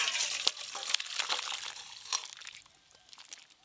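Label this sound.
pouring liquid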